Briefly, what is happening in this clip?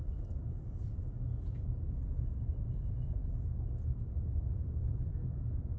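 Car rolling over a gravel road, heard from inside the cabin as a steady low rumble of tyre and road noise, with a few faint ticks.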